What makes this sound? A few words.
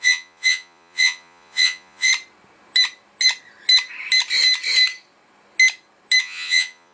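conure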